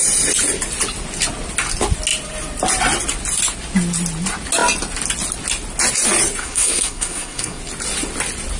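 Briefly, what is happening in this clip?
Eating sounds of people eating freshwater snails and rice by hand: irregular short clicks and mouth smacks, with occasional light clinks against plates and steel bowls.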